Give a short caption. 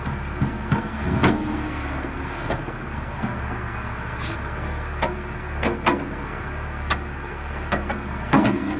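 Diesel engine of a New Holland LB75B backhoe loader running steadily while the hydraulics work the dipper arm, with repeated sharp metal clanks as the arm and buckets knock together.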